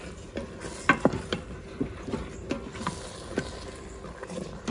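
Wooden spoon stirring chunks of beef through thick berbere-and-tomato sauce in a stainless steel Instant Pot inner pot: irregular knocks and scrapes of the spoon against the pot over a faint sizzle from the hot sauce.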